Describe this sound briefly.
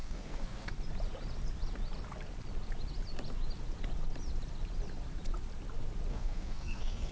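Water lapping and sloshing against a kayak hull, over a steady low rumble of wind on the microphone.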